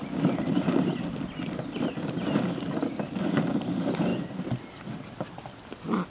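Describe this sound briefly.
Hollow plastic ball-pit balls clattering and rustling against each other and the plastic tub as Old English Sheepdog puppies rummage through them.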